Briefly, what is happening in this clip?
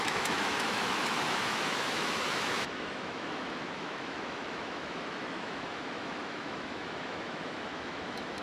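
Steady rush of river water below a weir.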